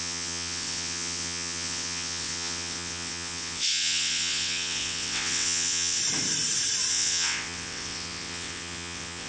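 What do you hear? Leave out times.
Steady machinery din in a plywood mill.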